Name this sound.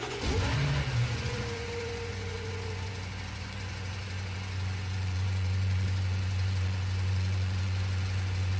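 car engine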